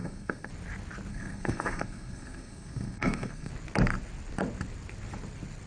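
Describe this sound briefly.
A small plastic toy suitcase handled and opened by fingers.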